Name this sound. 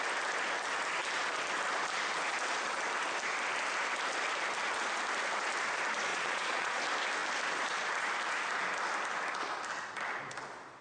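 audience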